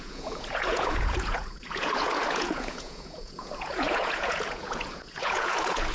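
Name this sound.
wading footsteps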